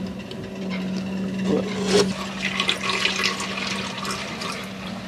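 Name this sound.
pouring liquid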